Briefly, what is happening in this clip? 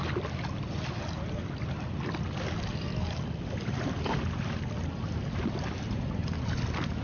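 Steady low rumble of wind and water out on a wide river, with scattered small knocks and splashes throughout.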